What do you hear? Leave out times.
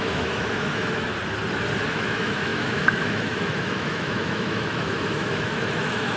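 Eicher Skyline Pro CNG bus chassis's turbocharged engine running steadily.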